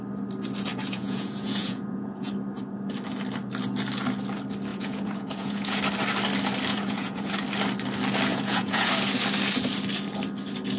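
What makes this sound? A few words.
parchment paper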